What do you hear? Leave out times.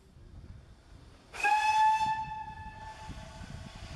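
Steam locomotive whistle.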